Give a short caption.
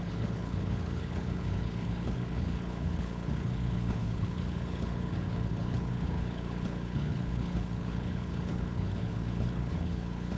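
Pressure washer's small gasoline engine running steadily at a constant pitch, with the hiss of high-pressure water spraying from the wand.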